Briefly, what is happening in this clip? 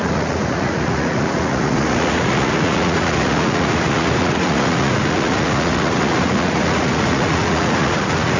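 Muddy flash-flood torrent rushing down a hillside and across a road, a loud steady roar of water.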